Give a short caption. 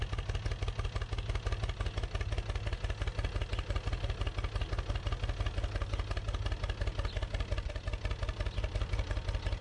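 UTB 445 DT tractor's four-cylinder diesel engine idling with a steady, even beat.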